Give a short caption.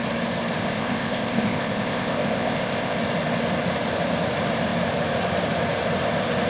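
New Holland CR8090 twin-rotor combine running steadily under load while harvesting soybeans: a continuous machine drone of engine, rotors and header that grows gradually louder as the combine approaches.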